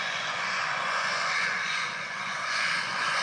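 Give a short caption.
PZL TS-11 Iskra jet trainer's single turbojet engine at takeoff power: a loud, steady whine with a rumble beneath it as the jet runs down the runway.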